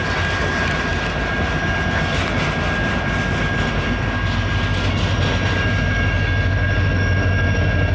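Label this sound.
freight train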